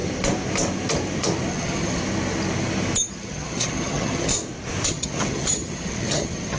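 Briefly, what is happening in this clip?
Steel hammer blows on a truck's leaf spring suspension, each a sharp metallic strike with a short ring.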